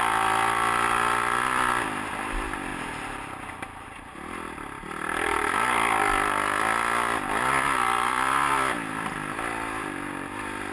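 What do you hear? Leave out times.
Honda CRF450X dirt bike's single-cylinder four-stroke engine running while riding, its pitch rising and falling with the throttle: several loud spells of pulling broken by quieter dips off the throttle.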